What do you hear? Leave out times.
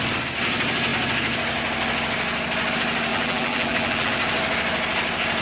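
Small wooden motorboat's engine running steadily under way, a loud low drone with a constant hum, mixed with the rush of water and wind against the hull.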